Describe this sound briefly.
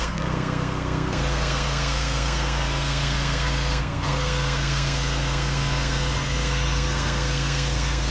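Pressure washer running, its engine holding a steady tone under the hiss of the high-pressure spray hitting a wall.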